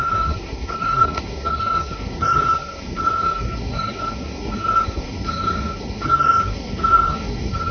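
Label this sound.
level crossing alarm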